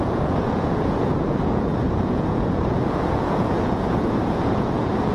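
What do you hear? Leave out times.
Paramotor in flight: the backpack engine and propeller run steadily under a loud, constant wind rush on the microphone.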